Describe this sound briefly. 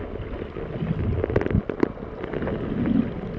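Underwater ambience picked up by a camera.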